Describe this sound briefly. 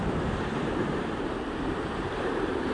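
Sea surf breaking and washing over coastal rocks, a steady rushing noise that swells and eases, with wind buffeting the microphone.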